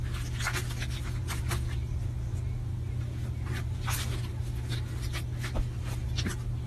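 Blue glitter slime being stretched and squished by hand: scattered short sticky crackles and pops, with a soft thud near the end as it is pressed down on the table, over a steady low hum.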